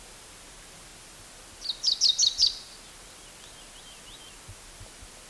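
Small songbird singing a quick burst of high chirps about two seconds in, with a few fainter chirps later, over quiet outdoor background noise.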